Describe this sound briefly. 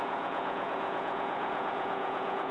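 1951 McLaren four-cylinder diesel engine driving a Brush 55 kW generator set, running steadily with a fast, even beat and a steady hum.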